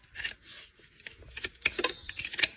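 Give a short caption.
Hoof knife paring the sole of a horse's hoof: short, irregular scraping cuts, separated by brief pauses.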